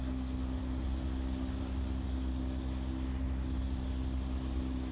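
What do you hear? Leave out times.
Sailboat's engine running steadily under way, a constant drone.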